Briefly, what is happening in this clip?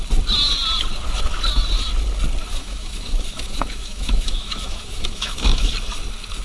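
Wind rumbling on the microphone, with water lapping against a kayak and scattered clicks of fishing tackle and pliers being handled.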